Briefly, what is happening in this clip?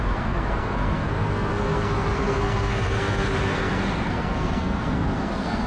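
City street traffic: a steady noise of cars and buses.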